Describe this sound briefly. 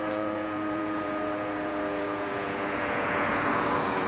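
Air-raid siren holding a steady chord of tones.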